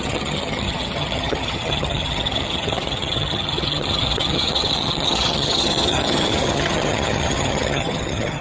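Garden-scale live steam locomotive with a train of coaches running past close by: a steady hiss that swells as it nears, is loudest about five and a half seconds in, then eases off. A few sharp clicks from the wheels on the track along the way, the loudest about halfway.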